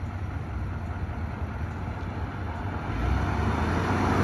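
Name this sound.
pickup truck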